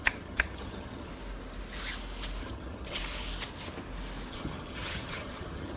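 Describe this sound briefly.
Hairdressing scissors snipping hair.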